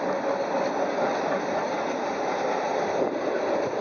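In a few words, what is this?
freight train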